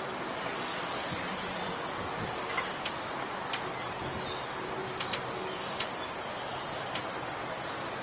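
Compressed air hissing steadily through a straight air chuck held on the valve stem of a small tubeless lawnmower tire as it is aired up, with a few short sharp clicks along the way.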